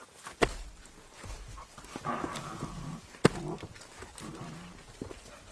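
Stones knocking sharply as they are set down, twice, once about half a second in and again past the middle. Between the knocks a puppy whines in short, wavering cries.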